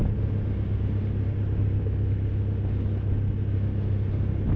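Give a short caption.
Off-road vehicle engine running steadily while driving over a rough forest track, with wind noise on the microphone and occasional knocks and rattles from the bumpy ground.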